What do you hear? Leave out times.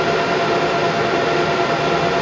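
Cloudray QS-50 50 W fiber laser engraver running: a steady fan whir and hiss with a constant mid-pitched hum tone.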